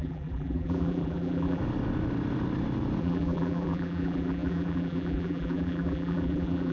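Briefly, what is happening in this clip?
Dirt bike engine running steadily while being ridden, heard from the rider's own bike.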